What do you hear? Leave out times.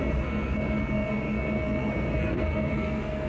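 Passenger train running along the track, heard from inside the carriage: a steady rumble with a constant whine of several held tones.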